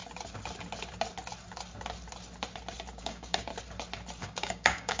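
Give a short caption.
Wire whisk beating a thick egg-and-flour batter in a stainless steel bowl.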